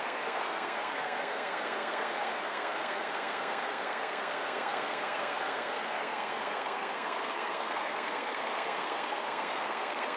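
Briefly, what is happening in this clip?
Small forest river flowing over rocks in shallow riffles.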